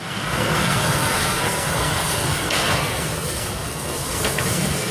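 Class 01 steam locomotive 01 1066 moving slowly: a steady hiss of steam over the low rumble of the engine and its running gear, with a faint puff about two and a half seconds in.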